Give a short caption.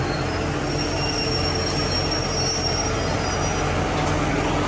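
KiHa 200 diesel railcar pulling into a station: it grows louder as it approaches, with clicks over the rail joints and brief wheel and brake squeals.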